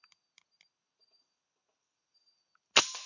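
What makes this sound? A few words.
air rifle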